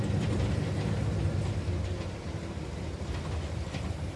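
Interior rumble of a city transit bus under way: a steady low engine and road drone that eases off a little about halfway through, with a few faint rattles.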